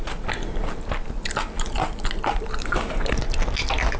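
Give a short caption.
Close-miked chewing of a spoonful of cheese rice, with many short sharp mouth clicks.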